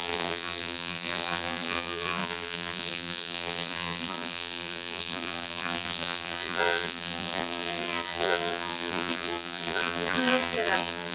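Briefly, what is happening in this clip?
Pieces of rohu fish sizzling as they deep-fry in hot oil in a metal kadai, a steady hiss. A metal spatula scrapes and knocks against the pan a few times as the pieces are turned and lifted out.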